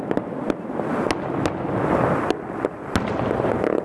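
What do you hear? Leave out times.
Fireworks display.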